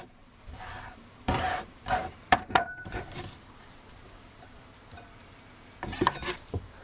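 Hands scooping chopped cucumber off a wooden chopping board and dropping it into a ceramic salad bowl: scattered sharp taps and knocks on the board and bowl over soft rustling and scraping, the loudest knock about two seconds in.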